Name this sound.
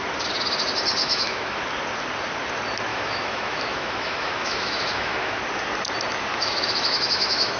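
insects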